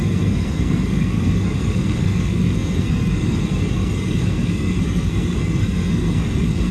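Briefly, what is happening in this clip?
Cabin noise inside a Boeing 737-700 airliner in flight: a steady low roar of airflow and the CFM56 turbofan engines, with a faint steady high whine over it.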